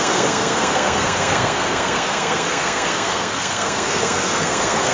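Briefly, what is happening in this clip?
North Sea surf breaking and washing up onto a sandy beach in a steady rush.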